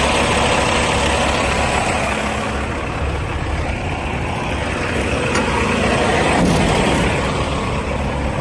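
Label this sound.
truck engine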